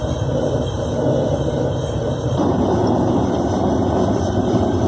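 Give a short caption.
Propane forge burner running with a steady, loud, low rushing noise.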